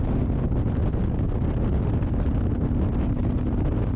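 Harley-Davidson Electra Glide V-twin engine running at highway speed under the rider, mixed with steady wind rush on the microphone and road noise.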